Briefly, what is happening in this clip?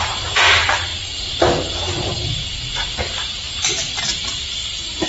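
A few faint, scattered knocks and clicks.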